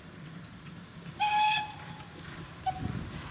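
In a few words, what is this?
steam whistle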